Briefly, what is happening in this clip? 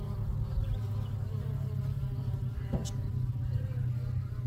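Honeybees buzzing at a hive entrance.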